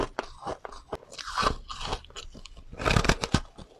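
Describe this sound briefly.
Close-miked biting and chewing of soft, powdery purple-coloured shaved ice: a dense, crackly crunching that goes on without a break.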